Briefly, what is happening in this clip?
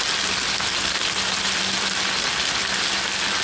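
Onion-tomato masala sizzling steadily in sesame oil in a black iron kadai, with scattered fine crackles.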